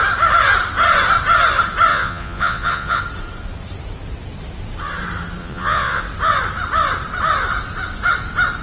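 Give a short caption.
Crows cawing in repeated bouts, each a quick run of short caws.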